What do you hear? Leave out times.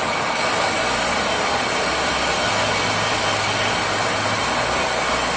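Metal lathe running with its chuck spinning a disc-shaped workpiece: a steady mechanical whir.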